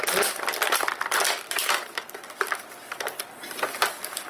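Stiff clear plastic blister packaging crackling and crinkling as it is pried open by hand. The crackle is dense for the first two seconds, then breaks into scattered clicks and snaps.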